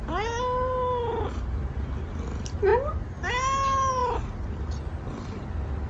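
A tabby cat meowing softly: two drawn-out meows, each rising then falling in pitch. Between them comes a short upward-sliding chirp, which is the loudest moment.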